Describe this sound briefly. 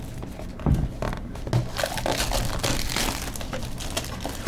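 Plastic shrink wrap being torn and crumpled off a cardboard trading-card box, in irregular crackling rustles.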